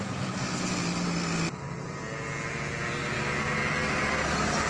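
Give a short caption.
Road traffic passing: motorcycles and a box truck drive by, with engines running and tyre noise.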